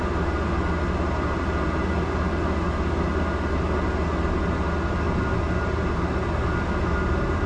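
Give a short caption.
Double-decker bus standing at idle, heard from inside the upper deck: a steady low hum with a few faint steady tones above it.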